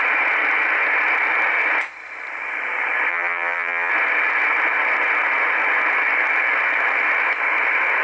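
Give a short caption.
Icom IC-R8500 shortwave receiver tuned to 4625 kHz upper sideband, giving a steady hiss of static with the Russian military 'Buzzer' station's buzzing tone faint, just barely above the noise floor.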